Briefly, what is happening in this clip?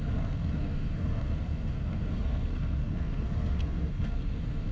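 Steady low rumble of a vehicle travelling along a city road: engine and road noise that holds even, with no sudden events.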